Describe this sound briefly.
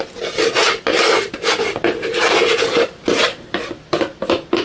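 Wooden stir stick scraping around the inside of a plastic cup in many short, irregular strokes, with a few longer scrapes, working out the last of thick black acrylic pouring paint.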